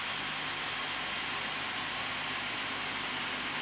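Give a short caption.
Bridge-type stone cutting machine running, its circular saw blade cutting through a wet stone slab with a steady grinding whine.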